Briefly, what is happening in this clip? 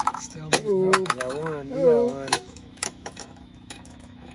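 Plastic game chips snapped from spring launchers and clattering onto a wooden table and into plastic cups: many irregular sharp clicks over a steady low hum.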